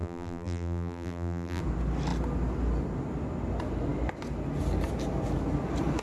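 Steady low rumble under light plastic clicks and rustles as a bicycle helmet is handled and turned over, a few separate clicks scattered through.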